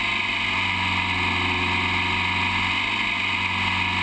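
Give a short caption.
Historic open-wheel Grand Prix race car's engine running at low revs, heard from an onboard camera mounted on the car.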